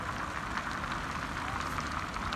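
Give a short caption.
Steady outdoor hiss with faint scattered ticks and a low rumble underneath.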